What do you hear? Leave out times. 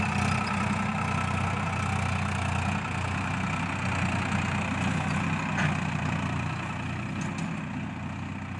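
Farm tractor's diesel engine running steadily while ploughing the field, its sound swelling and falling several times.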